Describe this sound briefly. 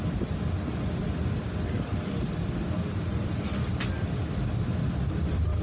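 Transit bus running, heard from inside the passenger cabin.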